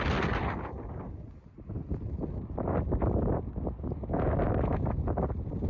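Wind buffeting the microphone, with footsteps crunching on snow in uneven clusters.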